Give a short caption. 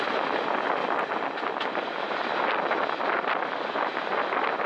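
Passenger train running along the track, heard from an open carriage window: a steady rumble of wheels on rail with scattered clicks.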